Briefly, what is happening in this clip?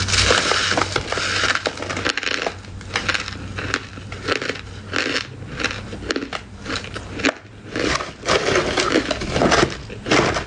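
Close-up crunching of frozen pomegranate arils and frosty ice being chewed: a dense run of small, crisp crunches.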